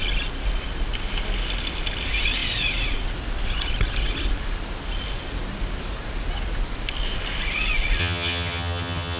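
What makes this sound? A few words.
fishing reel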